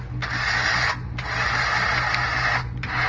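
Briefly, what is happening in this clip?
Winch hauling a log by its cable, working in several spurts with short breaks between, over a steady low hum.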